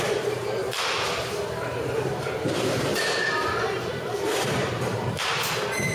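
About five sharp smacks a second or two apart, batting-cage sounds of baseballs being hit and striking the netting, with a murmur of voices behind.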